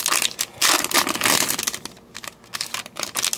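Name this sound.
card pack wrapper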